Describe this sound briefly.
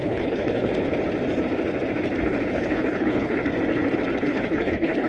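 Large-scale model train running along its track, picked up from on board: a steady rolling noise of wheels on rails.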